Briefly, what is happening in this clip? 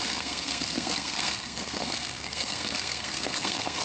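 Thin plastic food bag crinkling and rustling with irregular crackles as hands twist and knot it shut.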